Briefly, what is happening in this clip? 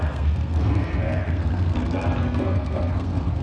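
Drag car's engine idling at the starting line with a steady low rumble.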